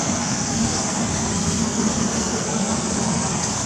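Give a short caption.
Steady outdoor background of insects droning high and shrill.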